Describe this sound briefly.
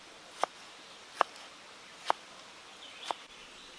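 Kitchen knife chopping tomatoes on a wooden chopping board.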